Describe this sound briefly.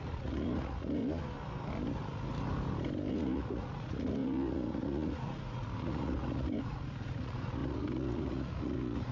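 Enduro motorcycle engine revving up and down over and over in short bursts of throttle, as on a tight SuperEnduro course.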